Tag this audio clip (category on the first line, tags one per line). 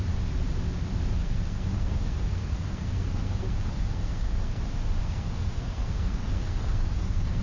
Soundscapes > Nature
sound-installation
modified-soundscape
raspberry-pi
alice-holt-forest
natural-soundscape
field-recording
weather-data
phenological-recording
artistic-intervention
data-to-sound
Dendrophone
nature
soundscape